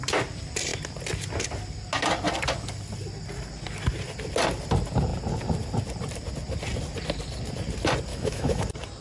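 A few scattered sharp knocks and taps over a faint background, the loudest about halfway through.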